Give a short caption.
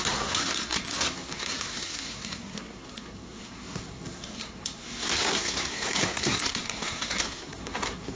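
Thin plastic carrier bag crinkling and rustling in several bursts as it is handled.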